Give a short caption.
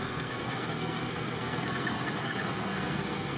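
Off-road 4x4's engine running steadily at low revs, heard from inside the cab, as the vehicle crawls slowly over a rough, log-strewn forest track.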